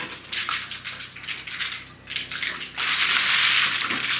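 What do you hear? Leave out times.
Paper lantern lamp shade rustling and crinkling as it is handled and worked open on its wire frame.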